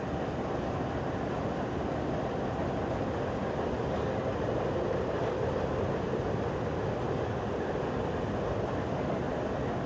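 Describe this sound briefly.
Covered grain hopper cars of a freight train rolling steadily past on the adjacent track, wheels and cars rumbling.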